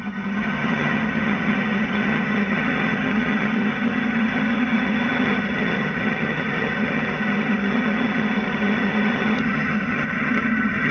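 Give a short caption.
BMW F650 GS motorcycle engine running while riding, with road and wind noise, picked up by a camera mounted low beside the front wheel.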